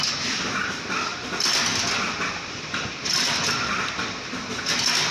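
Mechanical flywheel power press running steadily, with a louder clanking cutting stroke about every second and a half or so as slipper soles are punched out of sheet material.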